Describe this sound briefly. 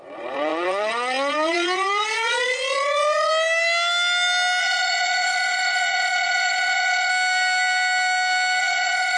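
Civil defense siren wailing.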